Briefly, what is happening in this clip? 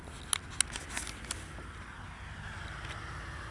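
A few clicks and knocks from the rear latch and door of a fiberglass Leer truck topper being worked open.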